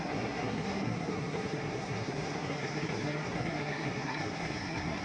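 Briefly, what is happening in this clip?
Volvo 480 excavator's diesel engine running steadily under load. Several loud bursts of rock clattering come over it as the bucket loads and dumps into a dump truck's bed.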